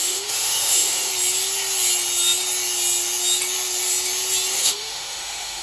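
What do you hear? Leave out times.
Handheld electric power tool working on metal.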